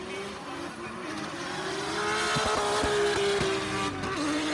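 Two drift cars sliding in tandem at high revs, their engines running hard and their rear tyres squealing and smoking. It grows louder to a peak about three seconds in, with a few sharp pops around then, and the engine note drops back a little after four seconds.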